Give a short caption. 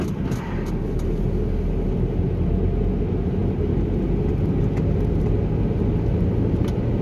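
A car driving at road speed: steady engine and tyre noise.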